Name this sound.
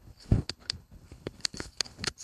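dog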